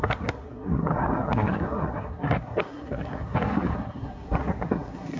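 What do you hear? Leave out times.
Wind rushing over the microphone of a moving motorcycle, with the bike's engine and tyres running underneath on the wet road; the loudness swells and dips unevenly.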